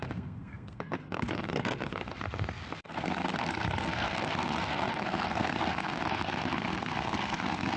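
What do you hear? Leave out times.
Aerial fireworks.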